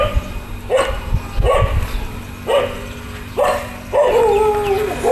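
Small puppy barking: five short high yelps about a second apart, each dropping in pitch, then a longer drawn-out call falling slowly, followed by a few quicker yelps near the end.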